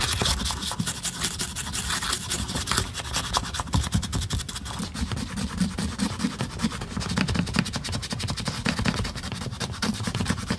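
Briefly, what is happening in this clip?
Toothbrush bristles scrubbing the leather insole of a high-heeled pump in quick, continuous back-and-forth strokes.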